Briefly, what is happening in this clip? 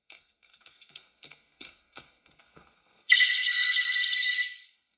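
Moluccan cockatoo screaming.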